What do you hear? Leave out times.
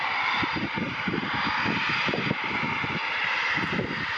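Eurofighter Typhoon's twin EJ200 turbofan engines at taxi power.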